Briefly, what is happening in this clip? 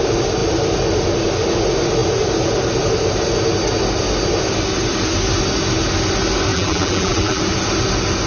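F/A-18 Hornet jet engines and rushing air heard from inside the cockpit in flight: a steady loud roar with a thin high whine over it.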